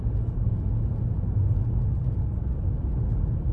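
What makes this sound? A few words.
car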